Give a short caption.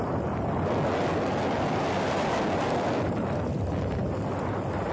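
Wind rushing across the microphone of a moving vehicle, with a steady engine hum underneath.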